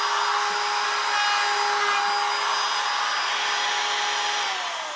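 Handheld trim router with a round-over bit spinning freely off the cut, a faint steady whine; about four and a half seconds in it is switched off and its pitch falls as the motor spins down.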